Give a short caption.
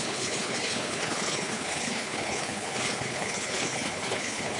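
Belt-driven pillar drill running and drilling rivet holes through brake lining blocks, with short repeated scraping as the bit cuts the friction material, over a steady machine drone.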